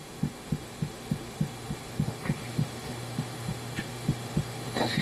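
Fingertips tapping on the collarbone point in EFT tapping: soft, even thumps about three to four a second, over a faint steady hum, with a brief rustle near the end.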